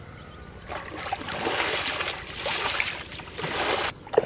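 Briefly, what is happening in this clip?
Pond water splashing and sloshing in bursts.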